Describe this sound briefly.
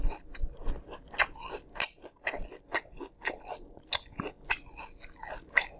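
Close-up chewing and crunching of a mouthful of Fruity Pebbles cereal in milk: a dense run of short, crisp crunches.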